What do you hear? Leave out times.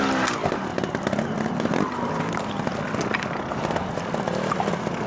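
Trials motorcycle engine revving hard.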